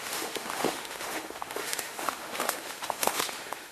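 Footsteps crunching through dead twigs and dry undergrowth on a pine-wood floor: an irregular run of crackles and rustles.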